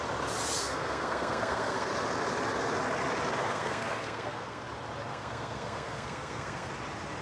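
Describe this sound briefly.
Semi-truck diesel engine running at a steady idle.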